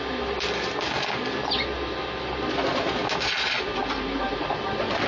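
Stick-welding arc crackling and sizzling in short bursts as tack welds are laid on a chair's thin steel tube frame, the loudest burst a little past the middle. Pigeons coo repeatedly in the background.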